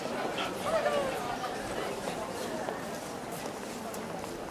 Paris, Rue Montorgueil
Closing time of seafood and fruit shops on Rue Montorgueil. Every business has an end.
Paris, France, 30 December 2010, 18:29